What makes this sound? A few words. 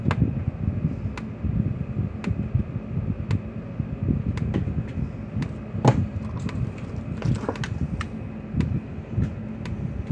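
fence charger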